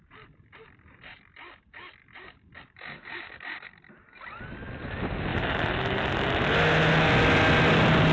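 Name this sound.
RC airplane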